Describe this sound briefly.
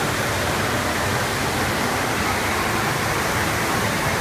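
Steady rush of water pumped in a thin sheet up the slope of a surf-simulator wave ride.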